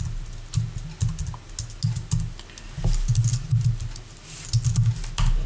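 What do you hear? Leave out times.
Typing on a computer keyboard: irregular bursts of a few keystrokes at a time, with short pauses between them.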